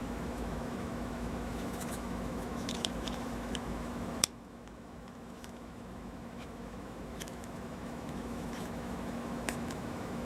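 Small plastic toy pieces being handled, giving a few light clicks and taps over a steady low hum. The loudest sharp click comes about four seconds in, after which the hum drops away for a few seconds before returning.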